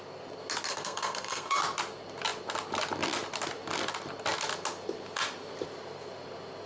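Plastic action figure and toy motorcycle handled and repositioned by hand on a wooden floor: a quick, irregular run of clicks and taps, loudest just under two seconds in, that stops about five and a half seconds in.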